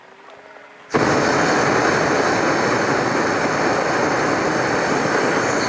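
Hot air balloon's propane burner firing in one long blast of about five seconds. A loud, steady rush starts abruptly about half a second in and cuts off abruptly just before the end.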